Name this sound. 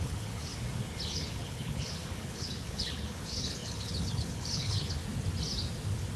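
bird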